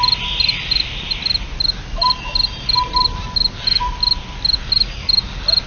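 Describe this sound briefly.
Crickets chirping in a fast, even, high-pitched pulse.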